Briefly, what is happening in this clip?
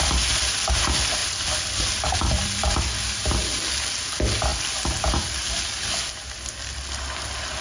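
Rice stuffing mix (onion, tomato paste, rice, currants and herbs) sizzling in a nonstick frying pan as it is stirred with a wooden spoon. The spoon taps and scrapes against the pan.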